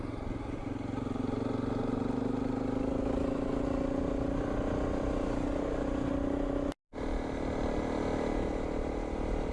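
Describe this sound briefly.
Honda CRF300 Rally's single-cylinder four-stroke engine running steadily at cruising speed on a dirt track, over tyre and road rumble.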